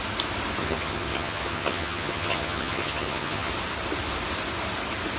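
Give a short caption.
Steady hiss of background noise.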